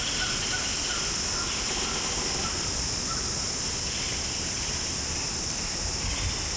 Oakwood swamp autumn boardwalk ambiance SEPTEMBER 23 2022
Here is a recording taken from a boardwalk running through a swamp in Jackson county Illinois. Recorded on Friday September 23 2022 as the season of autumn begins to stir. By now the neo-tropical warblers and other migrants are gone. Leaving the woodpeckers and blue jays and crows. A reflective ambiance of a now dry swamp, slowing down awaiting the arrival of full-on autumn, then winter.
You hear the wind sifting through the branches of the oaks, and hickories and maples, the chattering of woodpeckers, and, since this is the time of year of the harvest, you hear the often dropping of acorns, and hickory nuts, and pieces of hickory nuts and acorns, as the squirrels 30 feet above the swamp get sloppy with their lunch.
Equipment: Zoom F4
Microphones: Neumann KM 184
Rode NT5
Sennheiser MKH 8070
Autumn, swamp, melancholy, nature